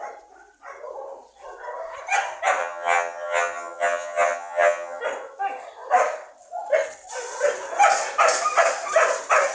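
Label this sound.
dogs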